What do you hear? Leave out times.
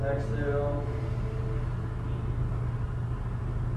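A steady low hum runs throughout.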